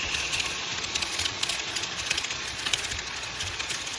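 N gauge model train running past on its track: a steady low rumble with rapid, irregular clicking and crackling from the wheels on the rails, and a sharper click near the end.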